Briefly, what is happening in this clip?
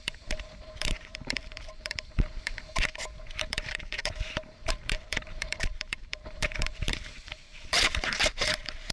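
Irregular loud crackles and knocks from wind buffeting and water splashing on a body-worn action camera's microphone, over a low rumble and a thin steady tone.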